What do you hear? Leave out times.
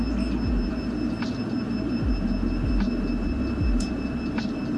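Water chiller of a mold laser welding machine running: a steady low rumble with a thin, continuous high tone above it and a few light clicks scattered through.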